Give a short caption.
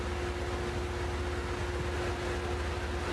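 Harley-Davidson CVO Road Glide ST's 121 cubic-inch V-twin running steadily under load on a Dynojet chassis dyno, with a steady whine over the engine.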